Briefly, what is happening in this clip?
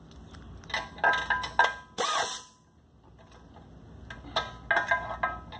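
Metal parts and tools clinking and ringing while the sulky's wheel and hitch hardware are put together, with two hisses of compressed air from an air hose.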